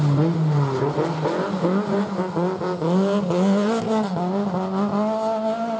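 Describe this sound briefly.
Rally cars driven hard on a stage, engines revving high and falling back over and over with gear changes and lifts.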